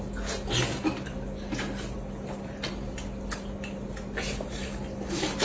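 Scattered faint wet clicks, smacks and rustles of people peeling and eating fruit at a table, a little louder about five and a half seconds in, over a faint steady hum.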